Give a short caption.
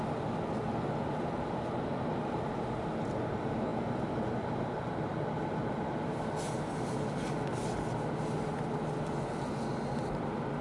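Steady rumble of a vehicle driving over a bridge, heard from inside the cabin.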